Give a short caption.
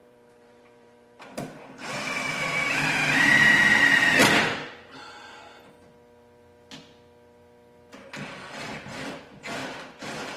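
Power drill running on sheet metal screws in bursts, its pitch wavering as it loads.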